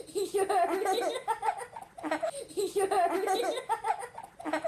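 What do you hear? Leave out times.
Young children laughing and giggling in repeated, high-pitched bursts.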